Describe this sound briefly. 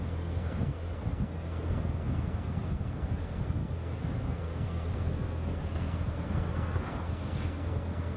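Steady wind rush buffeting an action camera's microphone, with road noise from a moving vehicle and a heavy low rumble underneath.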